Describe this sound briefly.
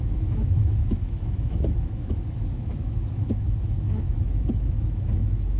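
Steady low rumble inside a car cabin while driving on a rain-soaked freeway: tyres on the wet road, with rain hitting the windshield.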